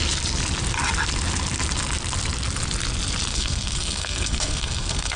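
Salmon fillets sizzling in hot melted butter in a cast iron skillet: a steady hiss, starting as the fish goes in, with scattered crackles and spatter pops.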